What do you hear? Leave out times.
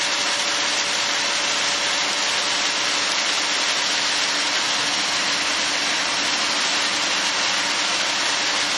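Concrete mixer truck's engine running steadily with the drum turning as concrete is discharged down the chute: a continuous, even mechanical rumble and hiss.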